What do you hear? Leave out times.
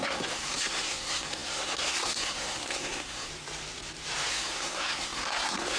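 Cardboard parcel handled and its twine untied.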